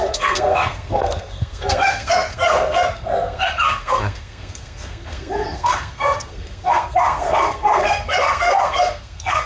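Hmong bobtail dog making a quick run of short whining, grumbling vocal sounds, several a second, protesting while its muzzle is held and its lips lifted for a tooth check.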